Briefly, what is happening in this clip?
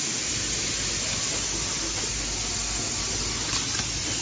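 Steady mechanical hiss and hum from a running automatic cable tie machine and its vibratory bowl feeder.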